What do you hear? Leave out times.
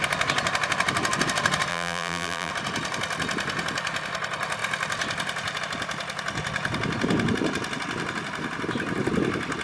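Kubota RT120 walking tractor's single-cylinder diesel engine running with a rapid, steady beat while it pulls a plough through field soil.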